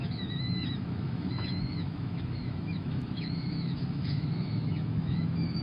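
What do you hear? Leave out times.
Peregrine falcon chicks begging for food: thin, high-pitched calls in many short repeated notes, heard while being fed. A steady low hum lies underneath.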